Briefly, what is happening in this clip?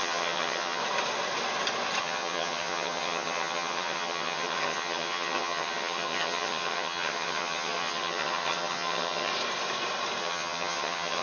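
Tractor engine running under load as it pulls a rotary harrow through a flooded rice paddy, puddling the field.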